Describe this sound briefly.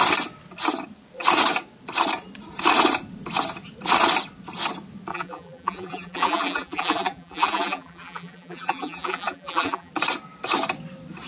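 57 cc four-stroke single-cylinder model-aircraft engine being hand-flipped by its wooden propeller.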